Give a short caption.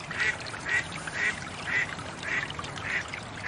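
Mallards at the water: bathing splashes under runs of evenly spaced duck quacks.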